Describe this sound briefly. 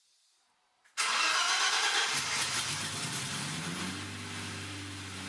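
BMW E30 325i's M20B25 2.5-litre straight-six starting for the first time after a rebuild.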